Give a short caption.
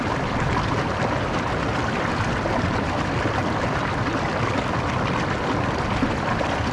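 The Merced River running steadily at Happy Isles: an even, unbroken rush of flowing water.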